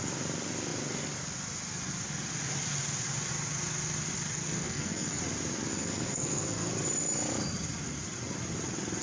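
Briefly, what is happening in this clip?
Motor scooter engine running steadily under way, heard from the rider's seat, with road and wind noise.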